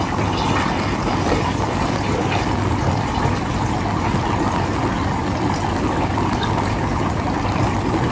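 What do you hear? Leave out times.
Water from a large aquarium's filter return splashing and trickling steadily into the tank, over a steady low hum.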